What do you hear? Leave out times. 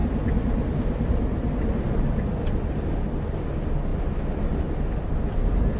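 Steady drone of a semi-truck's diesel engine with tyre and road rumble, heard inside the cab while cruising at road speed.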